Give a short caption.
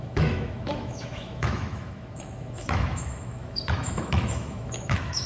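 Basketballs bouncing on a gym floor.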